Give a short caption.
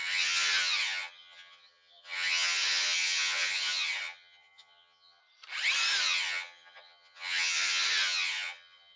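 DeWalt DCS578 60V FlexVolt cordless circular saw cutting thin, dry tree branches in about a dozen short bursts. Each time the motor whines up to speed, cuts through a branch, and winds down quickly as the electric brake stops the blade.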